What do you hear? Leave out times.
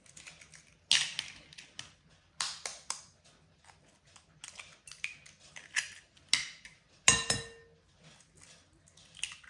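Food-preparation handling sounds: irregular knocks, clicks and scrapes of cookware and utensils.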